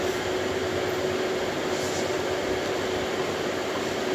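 Steady background hiss with a constant low hum that fades out near the end.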